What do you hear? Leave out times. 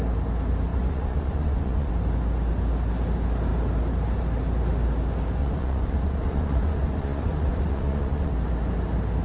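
Semi truck cab at highway speed: steady engine drone and tyre rumble heard from inside the cab, deepest in the low end with a steady hum on top.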